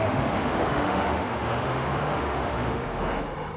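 Slow city street traffic: car engines running at low speed as vehicles creep past, with a steady low hum.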